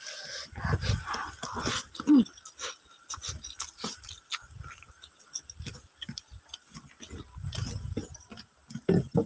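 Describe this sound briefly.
Close-up eating sounds: chewing and lip smacks from a mouthful of rice and vegetables, with fingers scraping rice on a plate and scattered sharp clicks.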